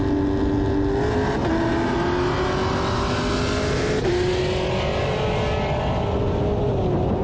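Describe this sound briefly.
Car engine and exhaust at full throttle in a roll race.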